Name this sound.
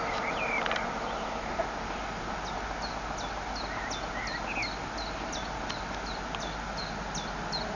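bird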